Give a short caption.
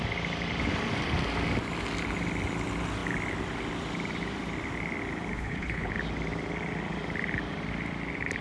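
Frogs calling in short, irregularly repeated chirps over a steady low rumble.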